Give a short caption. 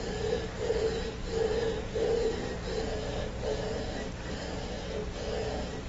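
Steel back-bent carving gouge being rubbed back and forth on a wet, flat sharpening stone.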